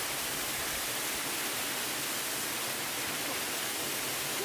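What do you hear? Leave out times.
An 80-foot waterfall plunging into its plunge pool: a steady, loud rush of falling water.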